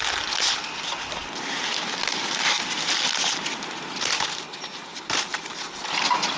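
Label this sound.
snapping stems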